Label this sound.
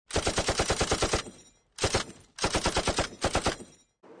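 machine gun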